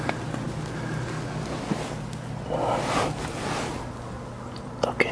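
Hushed whispering, with a louder breathy stretch about two and a half seconds in. A few sharp clicks of handling come near the start and again about four and a half seconds in.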